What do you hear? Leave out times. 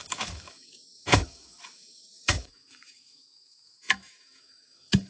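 Bamboo poles knocking and clattering against each other as they are handled and laid on the ground.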